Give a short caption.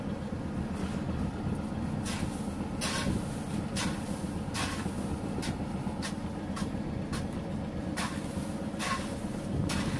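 A fishing boat's engine running steadily, with a scattering of irregular sharp scrapes and knocks over it.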